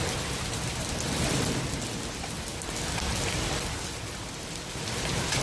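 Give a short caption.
Steady rain falling, with scattered sharp crunches as a Blue Bay Shepherd chews a whole raw fish.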